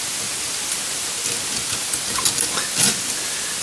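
A few light metallic clicks from a Meccano gearbox as its sliding gears on the key rod are shifted to a new ratio, the loudest about three seconds in, over a quiet background.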